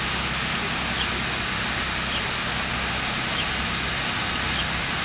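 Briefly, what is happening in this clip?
Steady outdoor background noise: an even hiss over a low hum.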